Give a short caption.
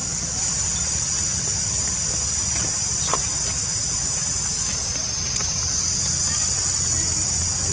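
Steady high-pitched chorus of insects, swelling and easing slowly, over a low rumble.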